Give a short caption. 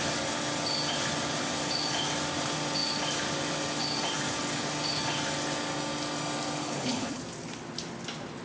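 Sunnen CV616 cylinder honing machine running steadily as its diamond hone works a Nikasil-plated motorcycle cylinder.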